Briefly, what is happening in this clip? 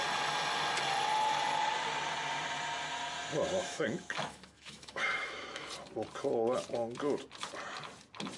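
A wood-lathe chuck is screwed by hand onto a freshly cut steel thread, making light metal clicks and knocks.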